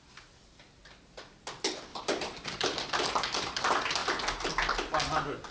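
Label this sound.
applause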